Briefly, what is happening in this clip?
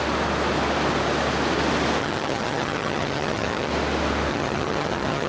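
Pacific surf washing over rocks and surging into a narrow rocky channel.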